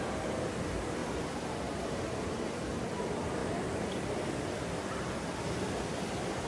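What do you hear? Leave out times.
Steady rushing of floodwater pouring and streaming across indoor floors, an even, unbroken roar of water.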